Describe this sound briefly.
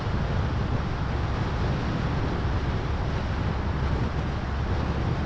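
Steady road noise of a car driving along a highway: a low tyre rumble with a rush of wind.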